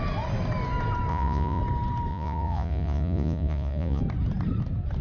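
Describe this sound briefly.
Several overlapping voices of softball spectators and players shouting and cheering.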